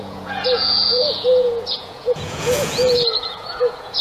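Birds calling: a run of short, repeated low coos, with thin high chirps among them. A soft rustling noise comes in a little past halfway.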